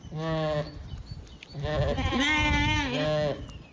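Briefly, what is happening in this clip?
Zwartbles lambs bleating.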